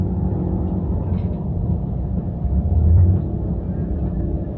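Low, steady diesel engine rumble from a 00 gauge model diesel locomotive running, swelling briefly about three seconds in.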